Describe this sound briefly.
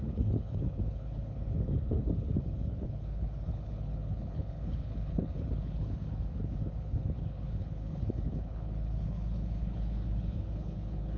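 Compact diesel pulling tractor's engine running hard under load as it drags a weight-transfer sled.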